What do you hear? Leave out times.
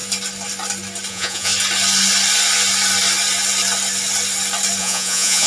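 Cooked lentil water poured into a hot pan of fried onions and spices.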